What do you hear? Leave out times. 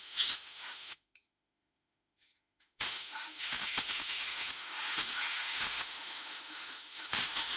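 Homemade wash pump's trigger spray gun hissing as pressurised water jets out.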